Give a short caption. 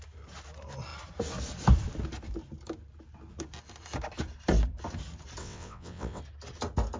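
Corrugated plastic conduit with a copper gas line inside being pushed up through a hole in a camper, rubbing and scraping against the edges, with irregular knocks and taps, a few louder ones along the way.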